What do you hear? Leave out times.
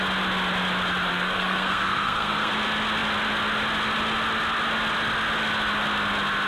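Motorcycle engine running while riding, its pitch slowly falling as the bike slows, under heavy wind noise on the microphone.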